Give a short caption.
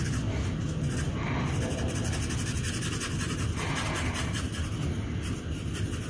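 Graphite pencil scratching faintly on paper in repeated shading strokes, blending the values across a drawn cylinder.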